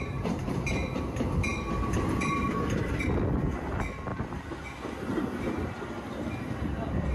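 Metra commuter train moving past, its wheels clicking over rail joints about two to three times a second. The clicking stops about four seconds in, just after a louder rush of noise.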